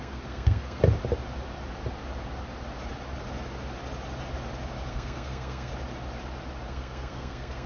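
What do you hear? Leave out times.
Plastic helmet shell set down onto a plastic-sheeted table.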